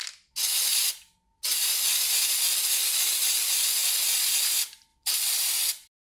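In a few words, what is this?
spray can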